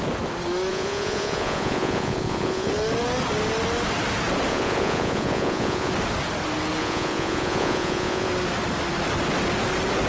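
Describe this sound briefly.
Honda CG125 motorcycle's single-cylinder engine under way, its note rising through the gears and dropping at each change, over a constant noisy rush.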